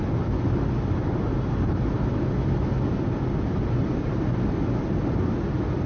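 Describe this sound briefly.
Car driving at freeway speed.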